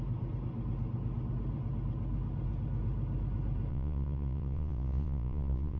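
Semi truck's diesel engine running steadily, heard from inside the cab as a deep, even drone.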